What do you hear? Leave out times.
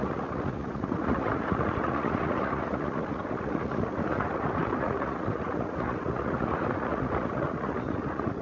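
Wind buffeting the microphone on the deck of a moving passenger ship, rising and falling in gusts over the ship's steady running and water noise.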